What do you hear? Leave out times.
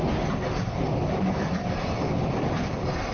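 A Japanese level-crossing alarm rings in a steady, even pulse.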